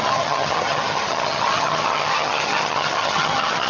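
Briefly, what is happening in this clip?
Model railway trains running on the layout close by.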